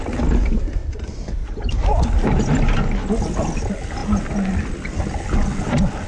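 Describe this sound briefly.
Mountain bike rolling down a wet dirt trail: a steady rush of tyre noise over dirt and roots, with frequent short knocks and rattles from the bike.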